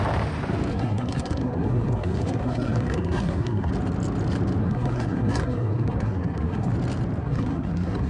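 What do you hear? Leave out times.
Car driving, heard from inside the cabin: a steady low engine hum under tyre and road noise.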